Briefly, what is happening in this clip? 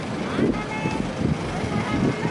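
Busy city street ambience: traffic running steadily.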